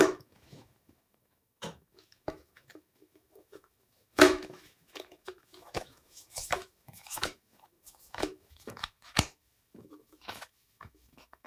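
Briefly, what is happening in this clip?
Tarot cards handled and laid down on a satin cloth: a scattered run of short taps and soft rustles at an uneven pace.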